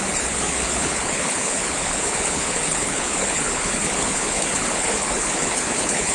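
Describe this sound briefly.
Heavy typhoon rain pouring steadily: a dense, even hiss with scattered small ticks of drops.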